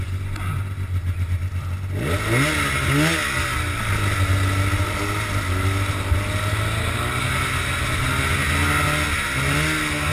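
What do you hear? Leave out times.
Polaris RMK snowmobile's two-stroke engine idling steadily.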